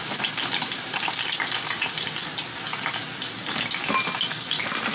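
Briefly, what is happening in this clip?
Hot oil sizzling and crackling on freshly deep-fried atsuage (thick fried tofu): a steady hiss dotted with many small pops.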